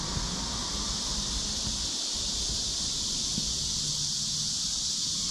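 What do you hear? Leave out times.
Steady high-pitched buzzing of a summer cicada chorus.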